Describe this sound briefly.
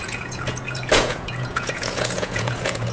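Hands tearing and handling wet lettuce leaves, giving irregular crisp rips and wet rustling with dripping water.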